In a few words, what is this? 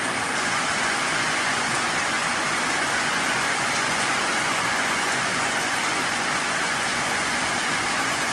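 rain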